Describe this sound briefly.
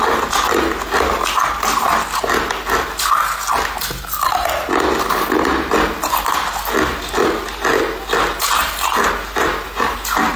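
Hard crushed ice being bitten and chewed close to the microphone.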